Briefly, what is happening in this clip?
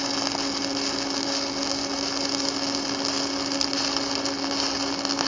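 Stick welding arc from a 1/8-inch 7018 electrode burning at 125 amps with hot start and arc force off: a steady, even hiss as the rod runs smoothly.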